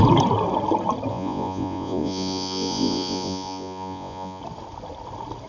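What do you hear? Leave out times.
Scuba diver breathing through a regulator underwater.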